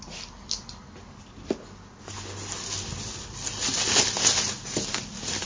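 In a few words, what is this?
bubble wrap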